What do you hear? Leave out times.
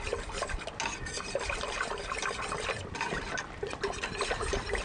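A spoon stirring a creamy, thickening sauce in a metal pot, scraping and clinking rapidly and irregularly against the pot.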